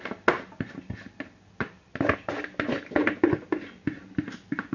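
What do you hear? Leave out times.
Chopped apple pieces tumbling from a bowl into a metal baking pan, a quick irregular run of soft clicks and knocks.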